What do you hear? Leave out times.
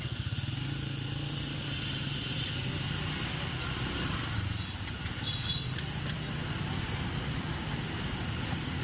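Street traffic with motorbikes passing close by: a steady low engine rumble.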